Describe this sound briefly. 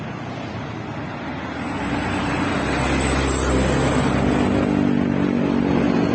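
Coach bus driving past.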